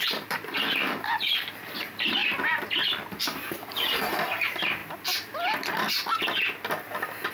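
Budgerigar chattering in rapid short chirps and squawks, mixed with sharp clicks. The calls are agitated: the bird is acting angry, fighting and biting at a finger.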